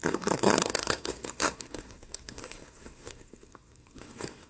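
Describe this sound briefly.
Duct tape being slit and ripped off a cardboard box: bursts of tearing and crinkling, with scratching of a blade on the cardboard and a few sharp taps.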